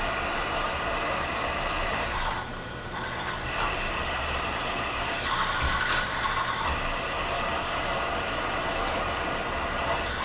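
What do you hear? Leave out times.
Milling machine spindle running as a drill bores the tap-drill hole for a 5/8-inch thread in a metal plug.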